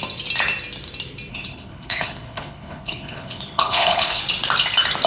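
Kitchen clatter of utensils and dishes, with scattered clicks and a sharp knock about two seconds in. Near the end a loud steady hiss starts abruptly.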